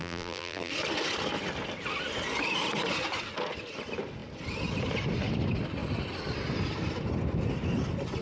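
Radio-controlled monster trucks racing on dirt: motors running under throttle and tyres scrabbling over the dirt track, with a few clicks and one sharp knock about three and a half seconds in as a truck hits a ramp.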